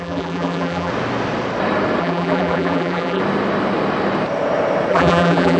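Steady industrial machinery noise from an offshore platform crane hoisting cargo containers: a low mechanical hum under a broad rushing noise, growing louder about five seconds in.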